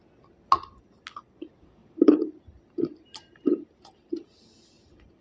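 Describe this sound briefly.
Water-soaked slate being bitten and chewed close to the microphone.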